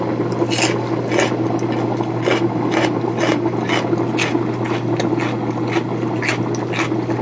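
Thick grain porridge simmering in a lidded stainless pot: irregular pops and clicks, about two or three a second, as bubbles burst, over a steady low hum.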